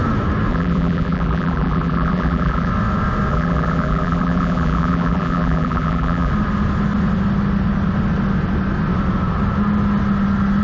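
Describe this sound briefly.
Motorcycle engine running steadily at cruising speed, with wind rushing past the onboard camera.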